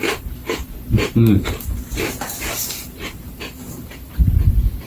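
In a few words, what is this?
chewing crackers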